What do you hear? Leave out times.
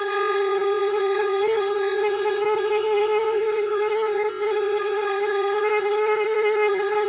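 E57 electric motor siren sounding the fire-brigade alarm.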